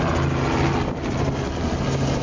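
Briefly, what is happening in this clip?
Helicopter engine and rotors running steadily, a constant loud drone with no break.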